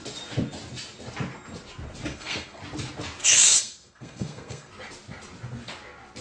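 Puppies playing and scuffling, with small whimpering dog sounds and irregular knocks and scuffles of paws and bodies. A brief, loud hissing noise comes about three seconds in.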